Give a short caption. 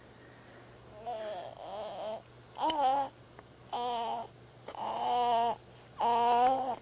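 A six-month-old baby babbling.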